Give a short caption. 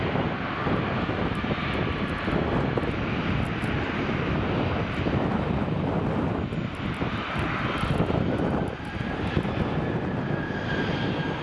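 Twin-engine jet aircraft close by, their engines running loud and steady.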